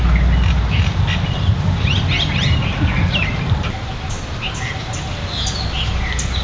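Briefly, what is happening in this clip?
Background birds giving many short, scattered chirps and calls over a steady low rumble.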